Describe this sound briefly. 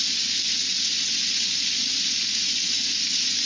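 Hard rain falling steadily on a pond's surface and the surrounding trees, an even, unbroken rush of noise.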